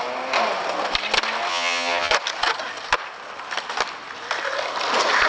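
Skateboard wheels rolling over smooth concrete, with several sharp clacks of the board in the first half and the rolling growing louder near the end.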